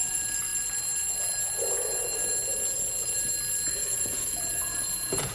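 Electric telephone bell ringing continuously, then cutting off suddenly about five seconds in as the phone is picked up.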